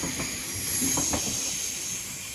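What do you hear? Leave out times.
Sydney Trains Tangara electric train running past close along the platform: wheels clicking over the rail joints under a high-pitched whine and hiss.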